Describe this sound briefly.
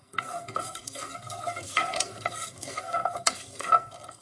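A wooden spoon stirring and scraping around a non-stick saucepan of fenugreek and mustard seeds frying in hot sesame oil.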